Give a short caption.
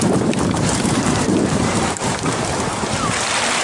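Wind blowing across the camera's microphone, rumbling in gusts, over a steady rushing noise of wind and waves on open water.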